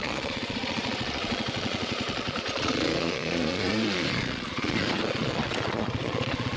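Kawasaki KLX300's single-cylinder four-stroke engine running, revved up and back down about three seconds in, then settling to a steady, pulsing idle.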